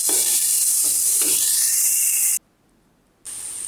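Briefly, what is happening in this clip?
Chopped onions sizzling in hot cooking oil in a nonstick frying pan, stirred with a wooden spoon.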